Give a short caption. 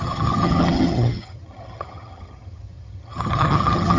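A person snoring steadily.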